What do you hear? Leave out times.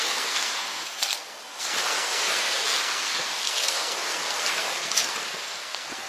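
Small waves washing onto a pebbly shore.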